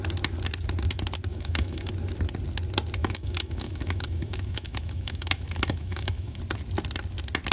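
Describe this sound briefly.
Wood fire crackling and popping: a dense, irregular stream of snaps over a low steady rumble.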